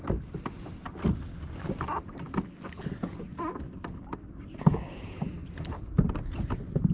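Scattered light clicks and knocks of fishing gear and feet on a boat's deck, over a low steady rumble of water and wind.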